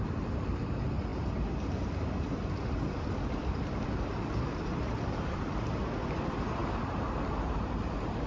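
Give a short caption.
Steady low background rumble of an open urban space, with no distinct events.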